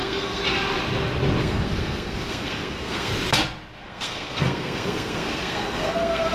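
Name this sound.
ice hockey game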